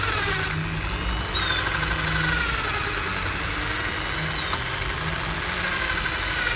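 Corded electric hand drill in a drill-press stand, running at low speed as it bores out a stripped bolt hole in a motorcycle engine crankcase to take a thread insert. The motor whine is steady, drifting slightly down in pitch now and then.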